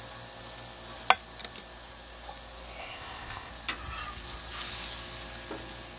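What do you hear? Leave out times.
Orange roughy fillet sizzling on a Blackstone steel flat-top griddle.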